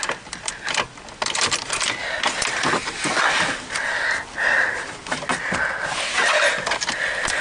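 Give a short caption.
Irregular metallic jangling, clicking and rattling of hands fumbling around under a car's steering column and dashboard, as if trying to hotwire it; no engine is running yet.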